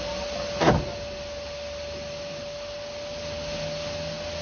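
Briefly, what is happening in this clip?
Vacuum cleaner running steadily with a high whine as it cleans inside a car.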